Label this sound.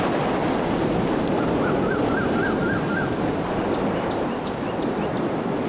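surf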